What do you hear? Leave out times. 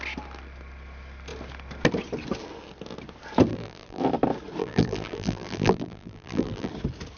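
Firewood logs being unloaded and stacked into a wooden log rack.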